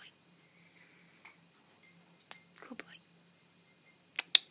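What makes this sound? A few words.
voice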